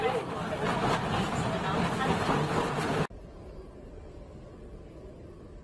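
Passenger chatter over the running noise inside an old wooden-seated railway carriage, cut off abruptly about three seconds in. A quieter, steady low rumble of an underground metro station follows.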